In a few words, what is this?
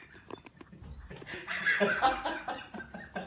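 laughter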